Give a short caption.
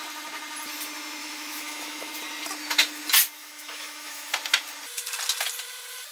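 Table saw cutting through a thick block of wood.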